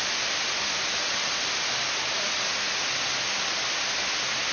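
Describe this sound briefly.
Amicalola Falls rushing.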